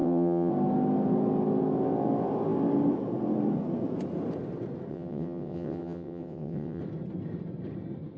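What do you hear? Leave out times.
High-performance car engine accelerating hard through the gears.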